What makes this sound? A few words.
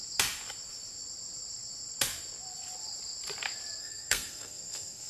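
insects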